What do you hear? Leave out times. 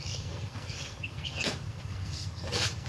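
Laundry being washed by hand in a bucket of water.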